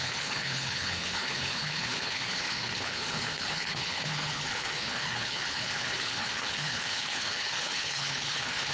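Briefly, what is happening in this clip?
Onions, garlic and tomatoes sizzling in oil in a stainless steel pan, with the scrape and tap of a spatula stirring them now and then.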